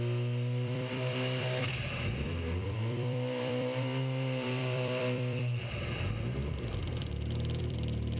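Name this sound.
snowmobile engine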